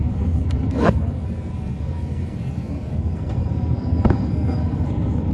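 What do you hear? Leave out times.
Cummins ISL9 straight-six diesel and ZF Ecolife automatic transmission of a NABI 416.15 transit bus, heard from inside the cabin while driving, the engine rumble easing off and building again.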